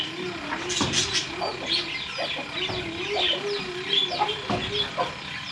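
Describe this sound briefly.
A mix of aviary birds.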